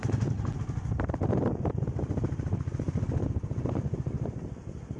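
Royal Enfield Classic 350's single-cylinder engine running as the motorcycle rides over a rough dirt track, with knocks and rattles from the bumps. It eases off near the end, and the engine's even beat comes through more plainly.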